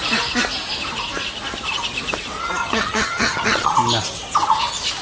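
Small birds chattering with rapid high chirps. From about four seconds in, a run of short buzzy notes repeats every second or so, and lower pulsed calls sound underneath in the first half.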